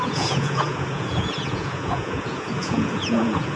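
Young mottled bantam chicks peeping, a scattering of short, falling chirps with a few lower calls among them.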